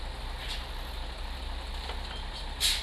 Traffic Sound, The station is being renovated